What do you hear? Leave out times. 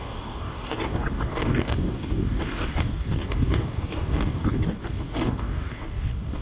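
Wind rumble on the microphone of a camera riding along on a bicycle, with street traffic and road noise.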